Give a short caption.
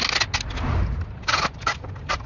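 Cordless DeWalt drill running in five short bursts.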